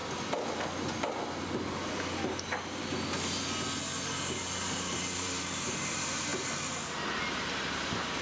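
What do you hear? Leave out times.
Restoration-site work noise.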